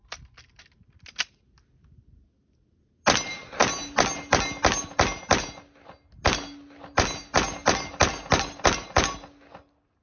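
FN FNX-45 Tactical .45 ACP pistol fired about fifteen times in quick succession: seven shots, a pause of about a second, then eight more. A few faint clicks of handling come before the first shot.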